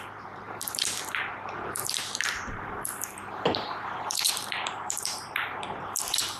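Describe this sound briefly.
ASMR mouth sounds close into a microphone: quick, wet clicks and smacks, irregular and often several in rapid succession.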